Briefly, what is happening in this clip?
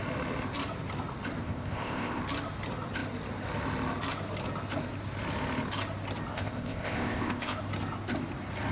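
FOXSEW automatic button feeder working with an industrial button sewing machine: the vibratory bowl feeder hums steadily.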